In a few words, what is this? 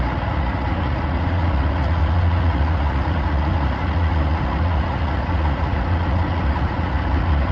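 diesel truck engine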